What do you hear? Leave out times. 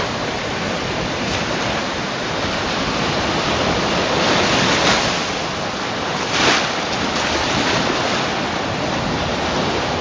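Sea waves breaking and washing onto a sandy beach in steady, swelling surges, with wind buffeting the microphone.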